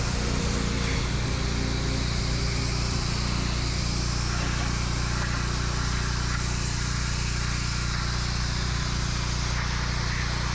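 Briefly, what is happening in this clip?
Pressure washer running steadily as its lance blasts a jet of water onto a concrete kerb and wall base: an even motor hum under a loud hiss of spray.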